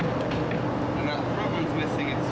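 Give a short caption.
A steady low hum.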